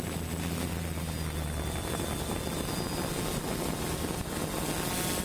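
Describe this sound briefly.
Steady running of the motor-driven propeller on the aircraft carrying the camera.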